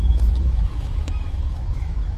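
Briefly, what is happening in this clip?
Steady low background rumble of a busy street, with a few short sharp clicks scattered through it.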